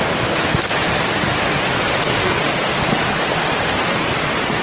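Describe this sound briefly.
Steady rushing of a cascading mountain creek, slowly fading, with a few sharp clicks scattered through it.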